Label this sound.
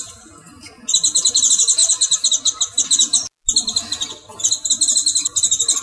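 nature recording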